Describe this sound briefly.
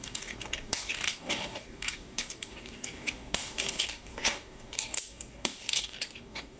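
LEGO plastic pieces clicking and rattling under the hands as plates are pressed onto a train car's baseplate: an irregular run of small clicks with short rustles and scrapes.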